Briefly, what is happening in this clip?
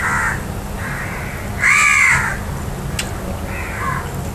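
Crows cawing over and over: runs of short caws.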